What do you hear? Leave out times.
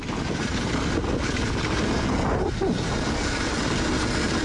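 Dirt bike engine running under way, its note rising and falling as the throttle opens and closes on rough ground, heard close from the rider's own bike.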